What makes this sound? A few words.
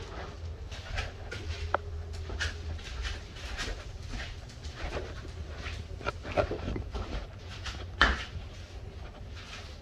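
footsteps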